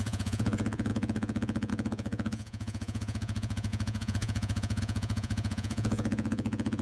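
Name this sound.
ATV engine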